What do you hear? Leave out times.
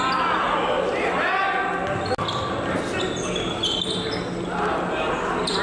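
A basketball being dribbled on a hardwood gym floor, with sneakers giving short squeaks on the court throughout, under players' and spectators' voices.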